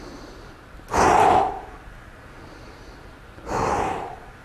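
A man breathing out hard twice during a resistance-band exercise, about a second in and again about three and a half seconds in; the first breath is the louder.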